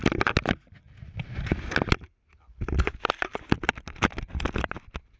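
Close handling noise on the kayak-mounted GoPro: fingers knocking, rubbing and clicking on the camera housing and its mount. It comes in three loud bursts of rapid clicks and knocks.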